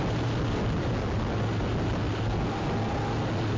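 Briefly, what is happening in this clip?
Honda CBF1000GT motorcycle riding at speed.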